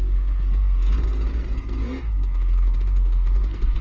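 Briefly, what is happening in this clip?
Dirt bike engine running at low revs on slow technical trail, its pitch rising and falling again and again with short blips of throttle, over a deep steady rumble. Scattered clatter from the bike going over loose rock.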